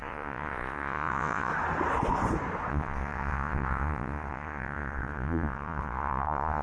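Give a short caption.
Road traffic going by on the bridge, the tyre noise swelling as cars pass, with wind knocking on the microphone.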